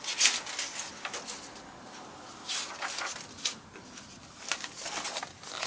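Paper pages of a softcover colouring book being turned, making several short rustles and flips.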